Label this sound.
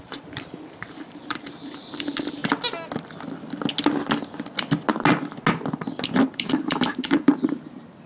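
dog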